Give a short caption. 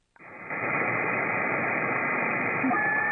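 Shortwave receiver static from an SDRplay RSP1A software-defined radio on an MLA-30+ active loop antenna, as it is retuned between HF bands.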